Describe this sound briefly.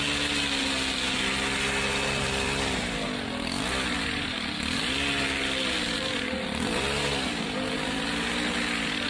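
Stihl long-reach hedge trimmer's small engine running at high revs while cutting.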